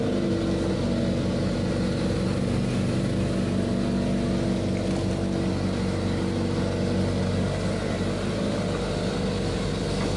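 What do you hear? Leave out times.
Engine running steadily, with a few stacked tones whose pitch steps up and down now and then. A few short clicks sound over it.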